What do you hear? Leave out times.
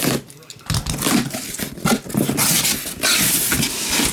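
Packing tape being ripped off a cardboard shipping case and the cardboard flaps pulled open, in irregular bursts of tearing and scraping.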